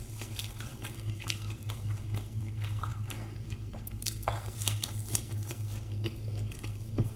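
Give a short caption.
Close-miked eating: wet chewing and lip smacks as omelette and egg are eaten by hand.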